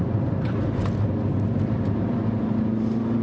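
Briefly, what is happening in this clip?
Car engine and road noise heard from inside the cabin while driving at speed, steady throughout.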